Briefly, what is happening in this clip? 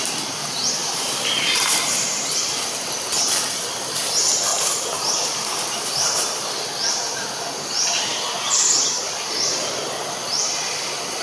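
Forest ambience.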